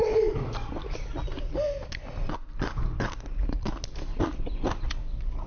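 Close-up eating sounds: a person biting into and chewing a pan-fried stuffed flatbread, a run of short crackly crunches and mouth clicks.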